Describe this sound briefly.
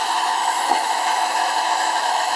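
Electric motor and lift fan of a 1960s Topre tin toy hovercraft, switched on from its wired remote.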